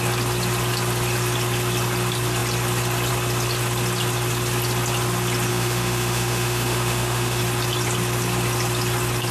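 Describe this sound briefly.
Aquarium filter running: a steady trickle of water with a constant low hum underneath.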